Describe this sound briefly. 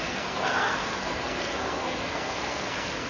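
Canal floodwater lapping and washing over a flooded stone pavement, a steady wash of water noise.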